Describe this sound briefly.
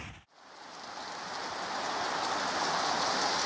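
Heavy rain pouring on open ground.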